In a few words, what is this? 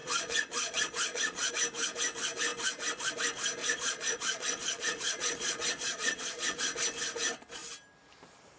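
hacksaw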